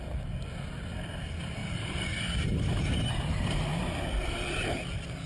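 Radio-controlled cars running on a dirt track, growing louder about halfway through, over wind rumbling on the microphone.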